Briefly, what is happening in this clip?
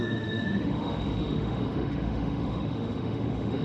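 Train noise on a station platform.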